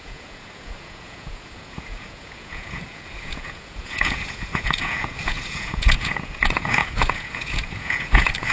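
Footsteps and rustling as someone pushes through low weedy undergrowth. It is quiet at first, then from about halfway there are irregular crunches, swishes and knocks of feet and body brushing through the plants.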